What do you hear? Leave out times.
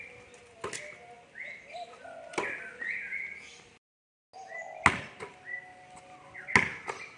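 A basketball being bounce-passed on a concrete court.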